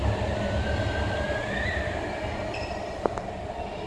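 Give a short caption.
MTR Tung Chung Line A-train (Adtranz-CAF electric multiple unit) pulling out and accelerating away behind the platform screen doors.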